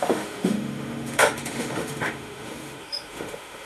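Acoustic guitar being set down: a few knocks of wood, the loudest about one and a half seconds in, while its open strings ring a steady low chord that stops suddenly about three seconds in.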